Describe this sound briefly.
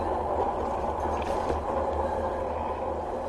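Wind and tyre noise from a bicycle rolling along an asphalt road: a steady, low rumble on the camera's microphone.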